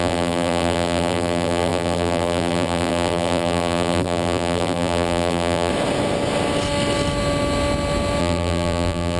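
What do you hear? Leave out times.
Wind rushing over a Multiplex EasyStar II foam model plane in flight, with the steady whine of its electric pusher propeller, recorded by the camera on board.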